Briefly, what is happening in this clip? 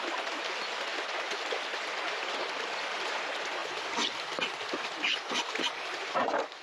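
Stream running steadily.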